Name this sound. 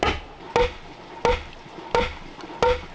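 hammer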